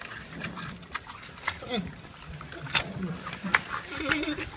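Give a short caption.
Giant panda chewing bamboo: an irregular run of crisp crunches and cracks as the stalks break between its teeth.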